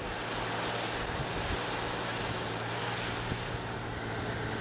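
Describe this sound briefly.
Chip-tuned John Deere 8420's six-cylinder diesel engine working hard at a steady pitch, pulling a cultivator at full depth.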